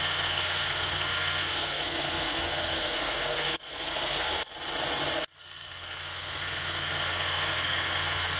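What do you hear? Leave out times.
Burr King belt grinder running steadily while a steel knife blade is ground against the belt at the platen, a steady motor hum under a hiss of abrasive on steel. The sound dips suddenly and swells back several times.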